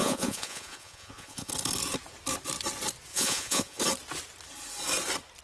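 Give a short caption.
Drawknife strokes scraping and peeling bark off a log: a series of rasping pulls on wood, some long and some short and quick.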